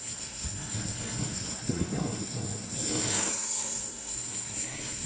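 EXI 450 electric RC helicopter (a T-Rex 450 clone) in flight, giving a steady high-pitched whine with rotor noise and a low rumble underneath. About three seconds in it swells and drops in pitch as it passes by.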